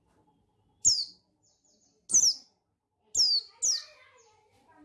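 White-eye (pleci) giving four sharp, high calls that drop quickly in pitch, spaced about a second apart, with a light knock at each and faint soft chirps in between.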